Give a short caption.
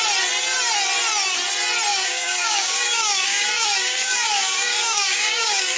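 Several F2C team-race control-line models' 2.5 cc diesel engines running flat out, a high, buzzing whine whose pitch rises and falls over and over as each model circles.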